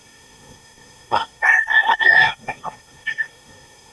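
A rooster crowing faintly in the background, one call of about a second starting about one and a half seconds in, followed by a few faint clicks.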